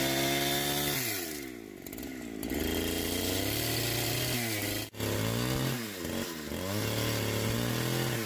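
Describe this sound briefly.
Two-stroke chainsaw running while cutting through a log, its engine pitch repeatedly sagging and climbing as it works in the wood.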